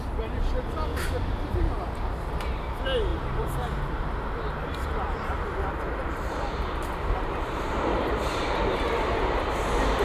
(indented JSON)
{
  "title": "cologne, neusserstrasse, agneskirche, platz - koeln, neusserstrasse, agneskirche, platz",
  "description": "parkbankgespräche, kinder hüpfen auf abdeckung zu u-bahnschacht\nproject: social ambiences/ listen to the people - in & outdoor nearfield recordings",
  "latitude": "50.95",
  "longitude": "6.96",
  "altitude": "55",
  "timezone": "GMT+1"
}